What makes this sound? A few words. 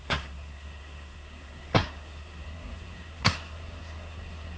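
knocking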